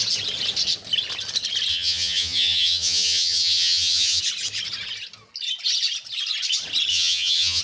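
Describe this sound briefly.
Budgerigars chattering and chirping continuously, a dense, busy warble with a few brief lulls.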